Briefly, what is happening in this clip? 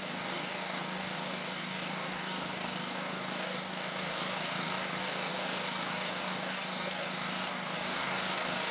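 Pressure washer running steadily, a constant machine drone with hiss.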